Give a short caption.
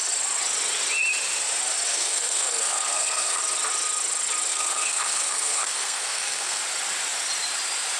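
Outdoor ambience.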